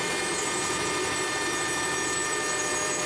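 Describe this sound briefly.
CNC router spindle running at high speed and cutting a wooden column turned on a rotary axis: a steady whine of several high tones over the constant hiss of the cut.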